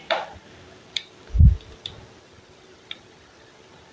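Multimeter probe tips clicking and tapping against a LiPo battery's balance-lead connector pins as the cell voltages are probed: a handful of faint, separate clicks, and one dull low thump about one and a half seconds in.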